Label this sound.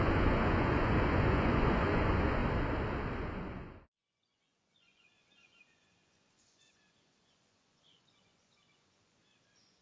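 water, birds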